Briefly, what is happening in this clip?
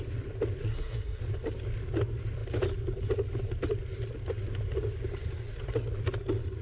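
Mountain bike rolling along a dry dirt and stony trail: a steady low rumble from the knobby tyres, with frequent clicks and rattles from stones and the bike.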